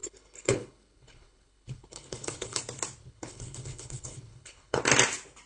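Clear stamps on an acrylic block being cleaned and scrubbed: a sharp click about half a second in, then a run of quick light scratchy ticks, and a louder short rasp near the end.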